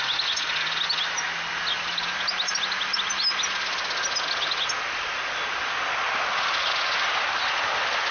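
Small birds chirping in quick, high notes through the first half. From about six and a half seconds in, the rushing jet noise of a Boeing 757 freighter rolling out on the runway after landing grows steadily louder.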